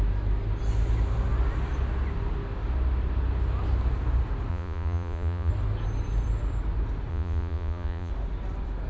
sounding traffic lights at busy street downtown in the early afternoon
soundmap international
social ambiences/ listen to the people - in & outdoor nearfield recordings